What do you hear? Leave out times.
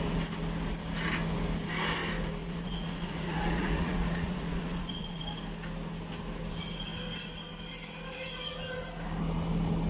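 Freight train of open coal wagons rolling past with a steady low hum.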